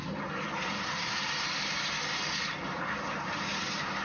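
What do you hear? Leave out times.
Drain-jetting machine's engine running steadily while its high-pressure water jet hisses and rushes in the manhole.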